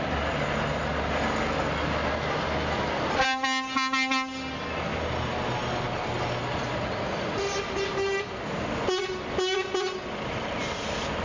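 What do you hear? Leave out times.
Heavy Volvo FH trucks' diesel engines running steadily as the lorries pull out one after another.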